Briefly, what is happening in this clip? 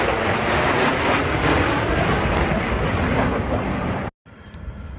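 Jet roar of four F-16 fighter jets flying in tight diamond formation overhead, loud and steady.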